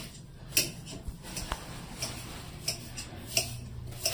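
A few scattered light clicks and taps, irregularly spaced, over a low steady hum that firms up about three and a half seconds in.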